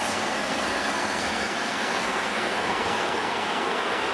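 Freight train passing, hauled by a DB class 143 electric locomotive: a steady rolling noise of wheels on rail as the locomotive and then a string of gas tank wagons go by.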